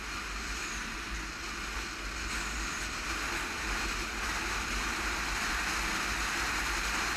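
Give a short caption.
Wind rushing and buffeting over the microphone of a camera on a sport motorcycle riding at freeway speed, with the bike's engine running steadily underneath.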